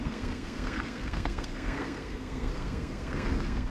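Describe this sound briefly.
Mountain bike riding down a gravel flow trail, picked up by a camera on the bike: steady rush of tyres and wind over the microphone, broken by frequent rattles and knocks as the bike rolls over bumps.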